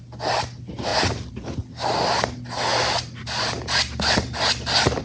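Paintbrush scrubbing paint in short back-and-forth strokes, about two scratchy strokes a second.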